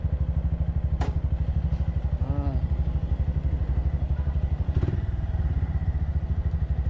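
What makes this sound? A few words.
motorcycle engine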